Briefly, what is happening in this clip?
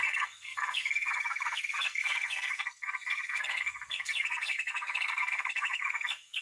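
Recorded calls of greater green leafbird (cucak ijo) and grey-cheeked bulbul (cucak jenggot) in a fighting exchange, used as a bird lure. The calls are dense, rapid chattering and harsh squawks with only a few momentary breaks.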